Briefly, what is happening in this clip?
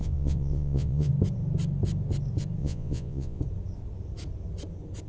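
Felt-tip marker tapping and scratching on paper, drawing short dashes in quick runs of ticks.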